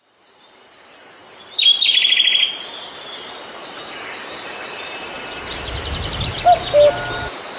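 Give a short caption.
Songbirds singing and chirping.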